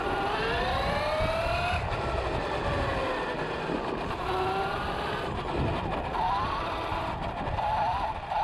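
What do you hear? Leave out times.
Radio-controlled car's motor whining, rising and falling in pitch again and again as the throttle changes. Under it is a rough rumble of the tyres rolling over broken-tile mosaic paving.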